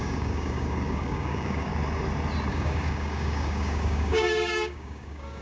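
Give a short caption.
Landed air ambulance helicopter's turbines running steadily over highway traffic noise.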